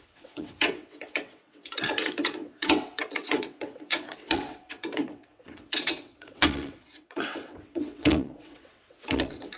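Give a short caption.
A bifold closet door being worked off its overhead track: repeated knocks, clicks and scraping as the top pivot is pried loose and the door panels are shifted and lifted out.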